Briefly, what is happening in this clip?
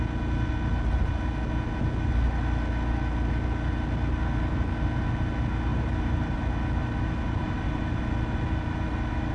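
Honda ST1300 Pan European's V4 engine running steadily at motorway cruising speed, about 100 km/h, an even hum of several held tones over a low rush of wind and road noise.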